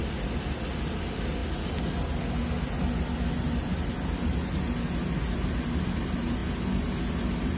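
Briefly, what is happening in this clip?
B&C industrial washing machine (washer-extractor) in its final high-speed spin with a 300 lb load: a loud, steady whir and hum.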